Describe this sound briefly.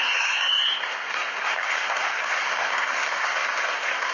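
Audience applauding steadily.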